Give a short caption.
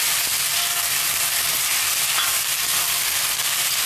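Napa cabbage stalks sizzling in very hot oil in a wok, with a metal ladle scraping and clinking against the pan now and then as they are stir-fried. It is a steady frying hiss with scattered light knocks.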